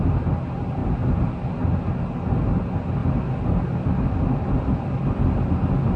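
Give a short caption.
Inside the cabin of a Toyota Land Cruiser Prado 150 with its 2.8-litre turbodiesel, accelerating on the highway: a steady rumble of engine, tyres and wind that grows slightly louder as speed and revs climb.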